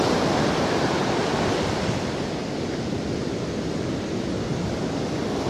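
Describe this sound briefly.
Ocean surf breaking on a sandy beach, a continuous wash of noise that swells each time a wave breaks and foams up the sand, with some wind on the microphone.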